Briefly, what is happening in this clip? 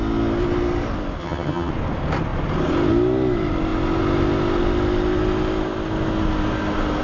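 Aprilia RS 125's single-cylinder four-stroke engine under way, its pitch rising and falling as the rider accelerates and eases off, over steady wind noise.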